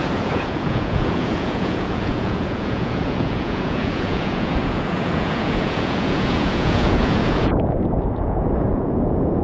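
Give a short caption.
Whitewater rapids rushing and breaking around a kayak, with wind on the microphone.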